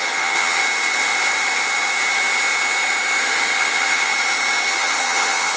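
Handheld electric heat gun running steadily: a blowing hiss with a steady high whine from its fan motor.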